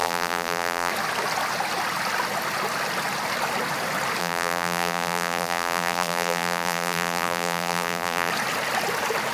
Recording of small brook at Vassar College. Recorded using iPhone 5c during February 2015 from small bridge.
NY, USA, 28 February 2015